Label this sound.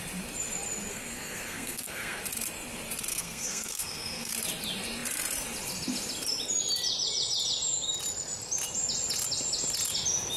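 knife, bird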